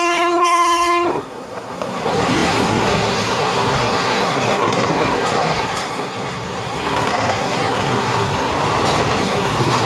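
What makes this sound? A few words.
train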